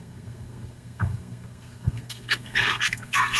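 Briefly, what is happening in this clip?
Pages of a picture book being turned by hand.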